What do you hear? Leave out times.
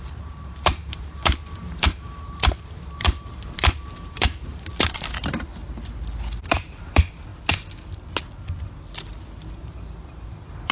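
Batoning.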